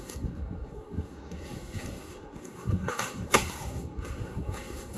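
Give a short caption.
Hands handling a jarred candle and its packaging: rustling with several sharp clicks and knocks.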